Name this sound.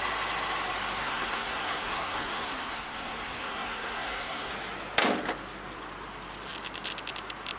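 truck engine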